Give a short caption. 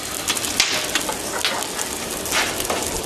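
Wood fire burning inside an old gas cooker converted into a wood stove: a steady crackling hiss with frequent sharp pops and snaps.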